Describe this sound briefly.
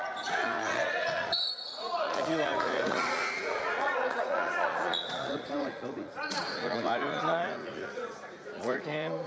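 Sound of an indoor basketball game: the ball bouncing and players moving on the hardwood court, under overlapping shouts and chatter from players and spectators, echoing in a large gym.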